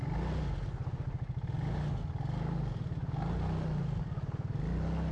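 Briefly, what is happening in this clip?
Quad (ATV) engine, loud and close, revving up and down over and over as the machine drives through a shallow stream.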